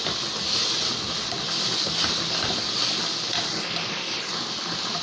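Chopped onion sizzling steadily as it fries in a pot, being fried just until golden, with a few light knocks and scrapes of a wooden spatula stirring it.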